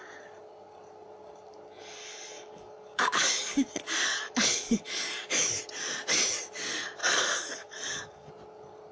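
A woman's breathy laughter: a run of a dozen or so short, hissing bursts of breath, about two a second, starting about two and a half seconds in and stopping some five seconds later.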